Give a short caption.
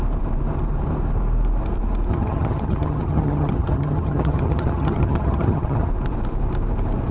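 Loud, steady truck-cab noise on the move.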